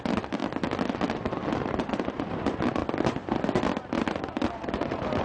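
Aerial fireworks shells bursting in rapid succession: a dense, continuous run of cracks and pops with no break.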